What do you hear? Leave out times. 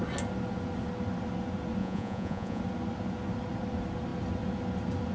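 Steady machine hum, like a small fan or ventilation running.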